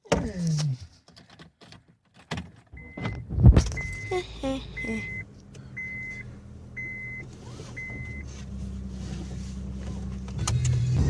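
Car clunks and clicks, then the engine starts about three and a half seconds in and runs steadily while the car's warning chime beeps six times, evenly spaced. Near the end the engine gets louder as the car pulls away.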